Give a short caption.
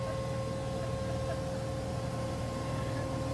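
Water taxi's motorboat engine running at speed, heard inside the wooden cabin: a steady low rumble with a constant whine on top and an even hiss.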